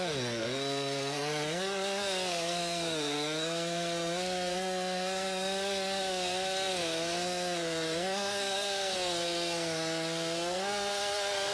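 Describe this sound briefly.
Stihl MS261 C-M, a 50cc two-stroke chainsaw with stock muffler and bar, revved in quick blips.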